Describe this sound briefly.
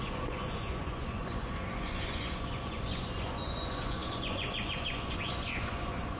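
Woodland ambience with small birds calling.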